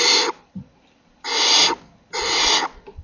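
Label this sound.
owl chick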